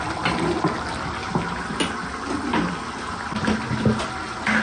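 A pot of daal cooking on the stove: a steady hiss with scattered small pops and clicks, and a louder knock near the end.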